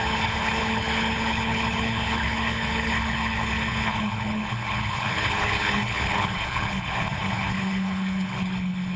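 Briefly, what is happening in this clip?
Sport motorcycle engine under way at high speed, heard on board over a steady rush of wind. The engine note drops and climbs several times as the bike slows from over 200 km/h and the rider works the throttle and gears.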